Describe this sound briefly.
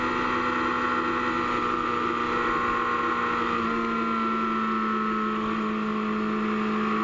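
Motorcycle engine running at steady highway cruising speed, heard from on the bike, its pitch dipping and rising slightly a few times.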